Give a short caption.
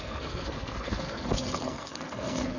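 Pot of chicken adobo simmering on the stove, a steady bubbling hiss with a faint hum that comes and goes.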